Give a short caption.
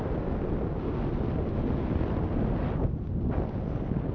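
Wind rushing over a skydiver's action-camera microphone during the descent under an open parachute canopy.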